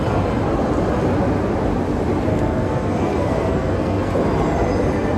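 Steady low rumbling background noise that holds at an even level, with no distinct events standing out.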